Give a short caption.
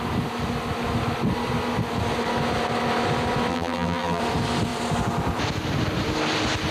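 Motorboat running at speed, heard from on board: wind buffeting the microphone and water rushing past the hull, over the steady drone of twin 4.3-litre V6 petrol engines.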